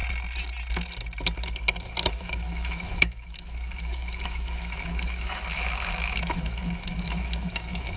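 Cyclocross bike ridden fast over a grass course, heard through a stem-mounted GoPro: a steady low rumble of wind and vibration with scattered sharp clicks and knocks from the bumpy ground. The sound cuts off abruptly near the end.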